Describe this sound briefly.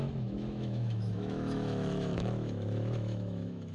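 Off-road race truck's engine running hard as it passes.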